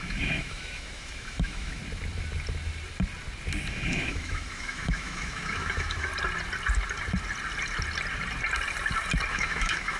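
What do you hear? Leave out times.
Underwater ambience heard through a camera housing on a rebreather dive: a faint watery hiss with scattered sharp clicks.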